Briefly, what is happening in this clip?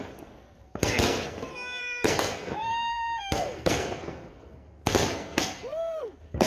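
Consumer aerial fireworks going off in quick succession.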